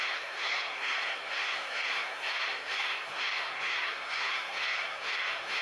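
JNR Class C10 steam tank locomotive chuffing steadily as it pulls away from a station, its exhaust beats coming evenly at about two a second.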